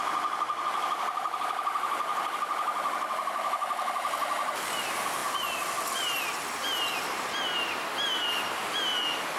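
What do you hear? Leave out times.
Busy city-avenue traffic: a steady wash of car and truck noise.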